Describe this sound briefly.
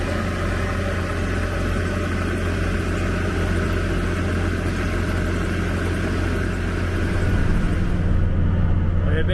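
A vehicle engine running steadily at constant speed, a low, even drone with no revving.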